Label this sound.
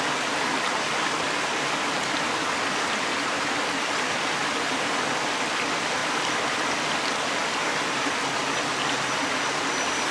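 stream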